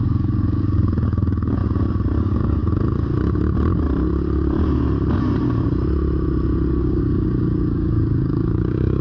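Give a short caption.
ATV engine running under throttle on a dirt trail, its pitch rising and falling as the rider works the throttle, with some rattle from the machine over the rough ground.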